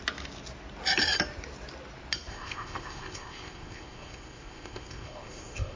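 Close-up eating sounds of crisp lettuce leaves being chewed and handled: scattered small crunches and clicks, with two louder crisp crunching bursts, one about a second in and one near the end.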